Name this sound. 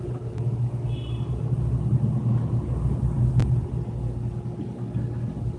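hum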